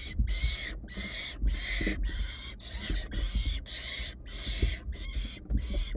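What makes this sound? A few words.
barn owl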